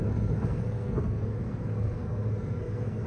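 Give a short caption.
Steady low rumble of a car cruising at highway speed on cruise control: tyre, road and engine noise.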